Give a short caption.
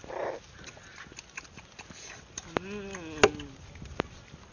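Puppies eating, with many short wet chewing and smacking clicks.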